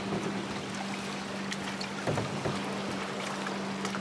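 Canoe on open lake water: small waves lapping against the hull, with a few paddle splashes and knocks, wind on the microphone and a steady low hum underneath.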